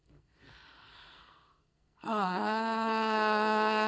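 A woman's audible breath, then a long, loud, open-mouthed sung tone that starts a little over two seconds in, dips briefly in pitch and then holds one steady note.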